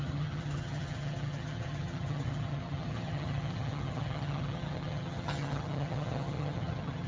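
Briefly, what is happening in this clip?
A large engine idles steadily, most likely work equipment or a truck at a water-line repair.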